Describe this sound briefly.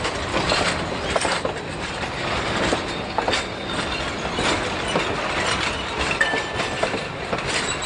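Steam-hauled heritage train running along the track: a steady rumble and rattle of the carriages, broken by many irregular clicks and knocks from the wheels on the rails.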